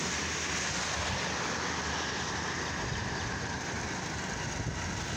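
Steady rushing wind and road noise from a moving vehicle, with a low engine rumble underneath.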